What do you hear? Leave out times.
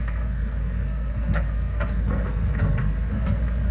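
Hyundai HX140LC 14-tonne excavator's diesel engine running with a steady low rumble as it works the boom, arm and bucket hydraulics.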